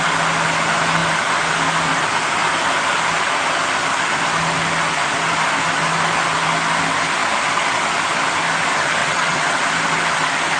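A steady, fan-like hiss with a faint low hum that comes and goes.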